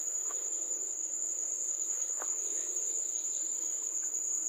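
Insects in the rice field singing a steady, high-pitched, unbroken drone, with a few faint ticks.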